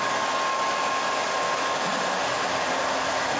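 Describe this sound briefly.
Handheld hair dryer running steadily with a thin whining tone.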